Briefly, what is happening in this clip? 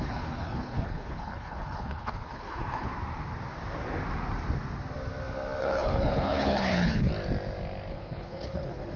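Road traffic.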